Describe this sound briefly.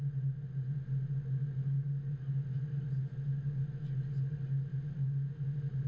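Steady low rumble of air and engine noise inside a Boeing 777-200 flight deck during the descent, with a few faint ticks.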